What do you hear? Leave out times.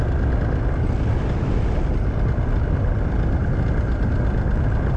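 Paramotor engine and propeller running steadily with wind rumbling on the microphone.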